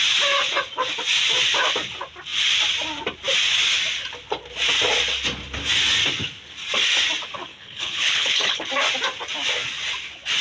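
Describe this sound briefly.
Straw bundle broom sweeping a gritty dirt and gravel floor.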